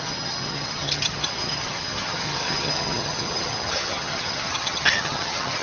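Steady wind rush over the microphone of a camera on a Slingshot ride capsule as it swings through the air, with a few short sharp clicks or rattles about a second in and again near the end.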